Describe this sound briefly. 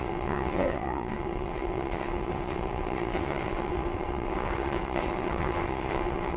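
Locomotive running at speed, a steady din of engine and wheels on rail with clicks over the rail joints.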